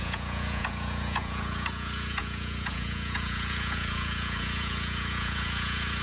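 Gas-powered pressure washer running steadily, its jet hissing onto red clay, with hammer blows on a wooden form stake about twice a second that stop about halfway through.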